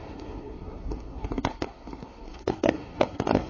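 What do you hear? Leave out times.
Aerial firework shells bursting.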